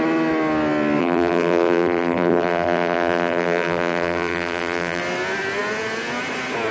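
Honda RC211V racing motorcycle's V5 engine at high revs, heard on board with wind rush. The pitch falls off as it slows, jumps up sharply about two and a half seconds in, sags again and climbs near the end.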